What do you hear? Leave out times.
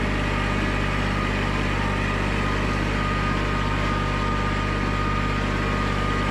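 Orange compact tractor's diesel engine running steadily, heard from the operator's seat while driving, with a thin steady whine above the engine note.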